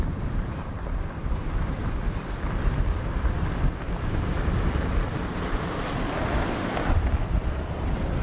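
Wind buffeting the microphone with a low, uneven rumble, over a Nissan Titan pickup rolling slowly along a gravel road. The truck is a little louder as it passes close, about five and a half to six and a half seconds in.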